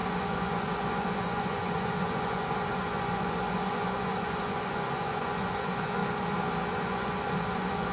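A steady mechanical hum and whir: several fixed tones over an even hiss, unchanging throughout.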